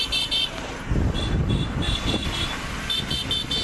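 Motorcycle riding over a rough dirt track, with engine and road rumble that grows louder about a second in. Over it come runs of rapid, high-pitched chirping pulses, about five or six a second.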